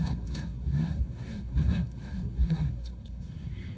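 Hand frame saw (coping-saw type) cutting through a rubber stopper clamped in a vise, in a steady run of rasping back-and-forth strokes that stop about three seconds in.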